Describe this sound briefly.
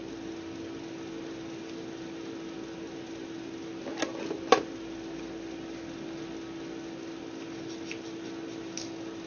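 Wall-mounted electric fan running with a steady hum. Paper is handled close by.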